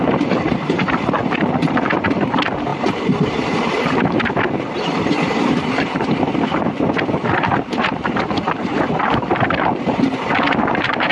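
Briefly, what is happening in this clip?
Passenger train coaches running along the track at speed, with the wheels clattering and clicking on the rails as they go. Wind buffets the microphone.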